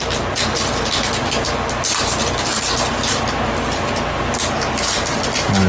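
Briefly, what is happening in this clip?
Foil trading-card pack wrapper crackling and crinkling in quick irregular snaps as a pack is handled and torn open.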